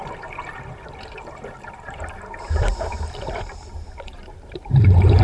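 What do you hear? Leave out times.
Scuba regulator breathing underwater.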